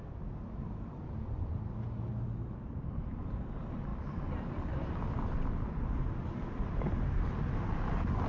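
Inline skate wheels rolling on paving: a steady rumble that grows louder toward the end.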